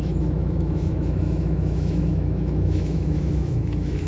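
Steady low rumble of engine and road noise heard from inside the cabin of a moving car.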